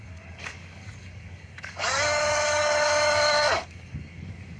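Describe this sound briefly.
Small electric motor of a toy RC off-road truck whining under throttle.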